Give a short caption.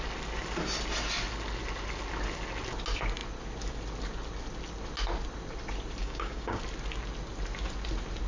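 Food sizzling in a hot black earthenware pot as seasoned diced ingredients are scraped in from a glass bowl with a spoon.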